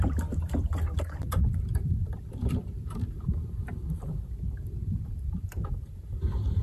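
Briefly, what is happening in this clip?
Water lapping against a small boat's hull, with scattered light knocks and a steady low rumble underneath.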